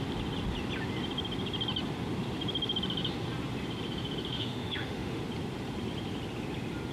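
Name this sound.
bird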